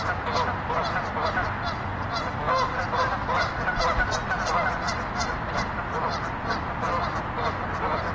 Pikes Peak Greenway Trail, Colorado Springs, CO, USA - GeeseMemorialValleyPark27April2018
A flock of geese honking and fighting on a pond
26 April 2018